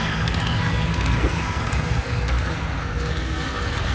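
HO scale Bachmann Spectrum Canadian National doodlebug model running on sectional track: a quiet, steady hum of its small electric motor and wheels on the rails.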